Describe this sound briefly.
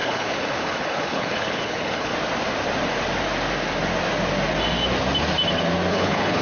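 Steady rush of whitewater river rapids.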